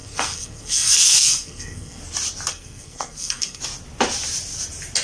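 Light handling sounds of a folded sheet of puff pastry dough being lifted off a floured counter and laid on a plastic tray: a soft brushing rustle about a second in, and a few light taps.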